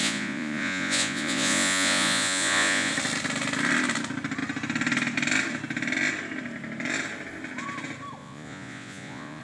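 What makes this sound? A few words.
engine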